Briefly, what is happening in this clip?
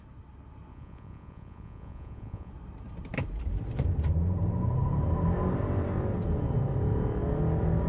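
Car engine accelerating hard from a standstill, heard inside the cabin.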